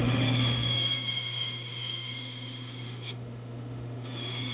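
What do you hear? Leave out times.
Band saw running with a steady motor hum, its blade cutting dovetail tails into a wooden board.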